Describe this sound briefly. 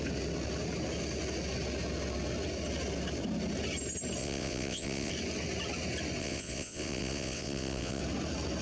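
Diesel engines of Toyota Dyna dump trucks running steadily as the trucks crawl over a rough dirt haul road.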